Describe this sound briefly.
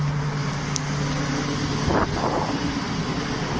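ED4M electric train standing with its underfloor equipment running: a steady low hum whose tone drops out and returns several times.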